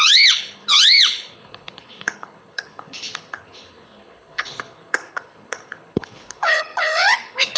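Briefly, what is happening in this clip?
Indian ringneck parakeet calling.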